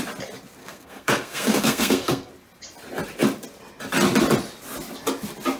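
Scissors cutting through the packing tape on a cardboard shipping box, scraping and tearing in several short bursts, as the box is slit open.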